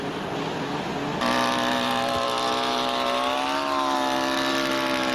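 Snowmobile engine running: a low, rough engine note that changes abruptly about a second in to a steady, high engine note held for about four seconds. The note rises slightly and then drops in pitch near the end as the throttle comes off.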